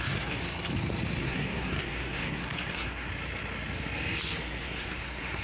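Tractor engine running steadily under the load of ploughing, a low even rumble, with a short rustle about four seconds in.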